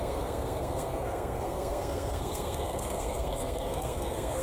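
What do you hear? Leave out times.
Steady low outdoor background noise with a few faint crackles of dry leaves on the forest floor as a bone is set down among them.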